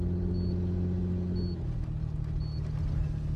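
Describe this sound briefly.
Toyota Land Cruiser's engine droning steadily under load with gravel-road tyre noise, heard from inside the cab while climbing.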